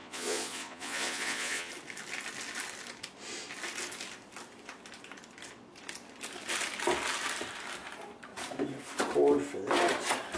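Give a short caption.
Plastic bag around a laptop's AC adapter and cord crinkling as it is handled, with cardboard packaging rustling and shifting.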